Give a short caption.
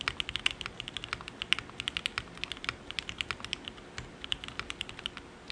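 Steady touch-typing on a Mode Sixtyfive 65% custom mechanical keyboard fitted with lubed and filmed Cherry MX Black Ultraglide linear switches, a POM plate in an isolated top mount, and ePBT keycaps: a fast, continuous stream of keystrokes with short pauses between bursts.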